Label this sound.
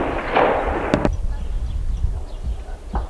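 explosion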